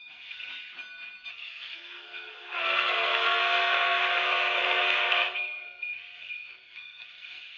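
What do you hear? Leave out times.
Narrow-gauge steam locomotive pulling its passenger train out of the yard, its exhaust beating in a steady rhythm as it passes.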